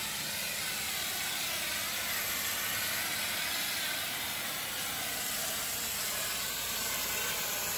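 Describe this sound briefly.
Compressed-air water spray gun hissing as it blasts a fine jet of water mist onto a car, a steady hiss that swells and eases a little as the spray is aimed about.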